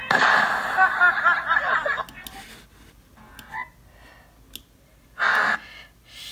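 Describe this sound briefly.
Soundtrack of a slowed-down video playing through computer speakers.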